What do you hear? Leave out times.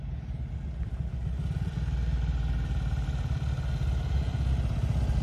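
Several vintage motorcycle engines running with a steady firing beat, growing steadily louder as the bikes approach.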